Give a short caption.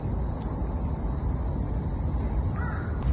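Outdoor mountain ambience: insects trill steadily at a high pitch over a low rumble of wind.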